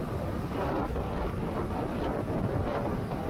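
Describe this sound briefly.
Busy town road traffic heard from a moving two-wheeler: a steady low rumble of engines, tyres and wind, with vehicle horns honking now and then.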